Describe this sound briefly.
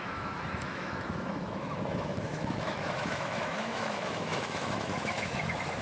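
Turbocharged rally car engine revving hard as the car accelerates along a gravel road, its note rising in pitch.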